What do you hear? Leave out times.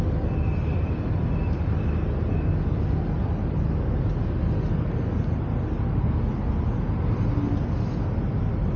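Steady low rumble of city road traffic, with cars and buses running past.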